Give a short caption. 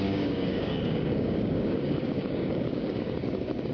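2001 KTM 380 MXC's single-cylinder two-stroke engine run hard along a dirt track, its pitch sweeping up and down several times as the rider works the throttle and gears.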